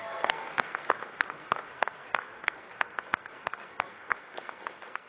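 Congregation applauding, with one clapper's sharp claps standing out at about three a second over the general clapping; a cheer trails off just at the start, and the applause dies down toward the end.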